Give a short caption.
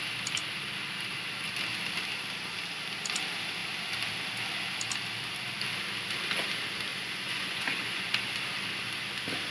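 Onion pakodi batter deep-frying in a kadai of hot oil: a steady sizzle with scattered sharp crackles and pops.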